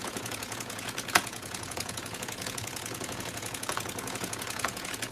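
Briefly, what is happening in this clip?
Addi Express circular knitting machine being hand-cranked: its plastic needles and cam ring clatter steadily as they knit faux-fur yarn.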